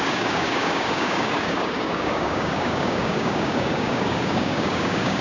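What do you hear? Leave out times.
Fast-flowing rocky mountain stream rushing steadily over stones, a continuous white-water rush.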